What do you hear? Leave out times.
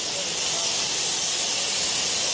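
Steam locomotive SŽ 06-018, a 1930 Borsig class 06, releasing steam low at its front end: a loud, steady hiss.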